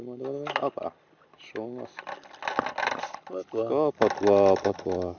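Fishing reel being wound, a run of fine mechanical clicking through the middle, as a roach is reeled in and lifted out of the water.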